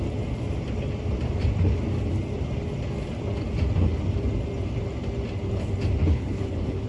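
Fendt 942 tractor and Krone HDP II big square baler working: a steady low engine hum with a faint tone through it and occasional short knocks.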